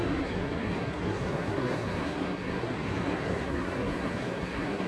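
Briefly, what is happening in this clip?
Freight train of covered hoppers and tank cars rolling past close by: a steady rumble of steel wheels on rail with rhythmic clicking over the rail joints and a faint high wheel squeal.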